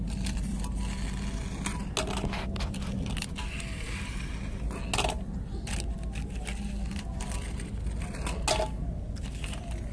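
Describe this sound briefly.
Plastic toy cars being handled and set down on a stone slab.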